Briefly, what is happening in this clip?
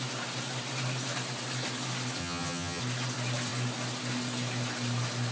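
Steady running and splashing water in an aquaponics fish tank, with a low steady hum underneath.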